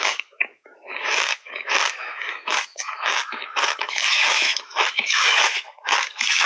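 Shaved ice coated in matcha and milk powder crunching as a big mouthful is bitten and chewed. The crunches come quick and irregular, with a short lull about half a second in.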